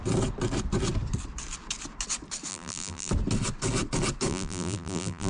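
Small nylon brush scrubbing a fluid reservoir bottle and cap in fast back-and-forth strokes, about six a second, easing off for a moment in the middle, with a single knock about three seconds in.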